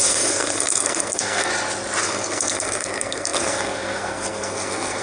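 Grated raw potatoes squeezed by hand to press out their moisture, the potato juice dripping into a bowl: faint wet squishing with a few small drips and ticks, clustered about half a second in and again around the middle.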